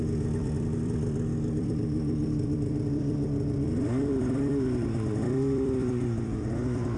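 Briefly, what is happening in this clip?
Turbocharged two-stroke snowmobile engine, close up, revving up and down in quick throttle blips as the sled works through deep powder.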